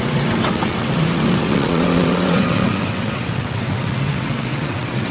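A motor vehicle's engine, a steady hum under a broad hiss, which eases off about two and a half seconds in.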